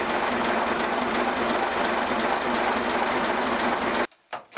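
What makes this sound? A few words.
boat engine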